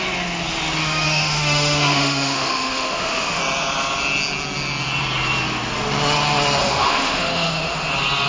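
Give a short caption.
Several cadet racing karts' small two-stroke engines buzzing round the circuit, their pitch rising as they accelerate and falling as they brake, the notes overlapping.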